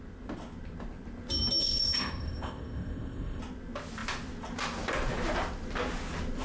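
A single bright bell-like ding about one and a half seconds in, ringing on for a second or so as it fades. From about halfway through come irregular knocks and scrapes of a wooden kitchen chair being pushed back and footsteps as a man gets up from the table.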